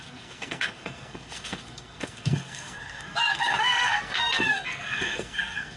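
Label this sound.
rooster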